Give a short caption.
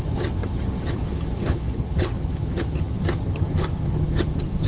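Close-up chewing of grilled cuttlefish, with many small wet mouth clicks.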